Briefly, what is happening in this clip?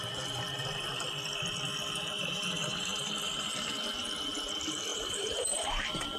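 Water from a Topsflo TD5 DC brewing pump pouring through a stainless tube into a one-gallon glass jug.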